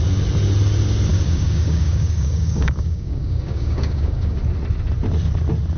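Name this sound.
garbage truck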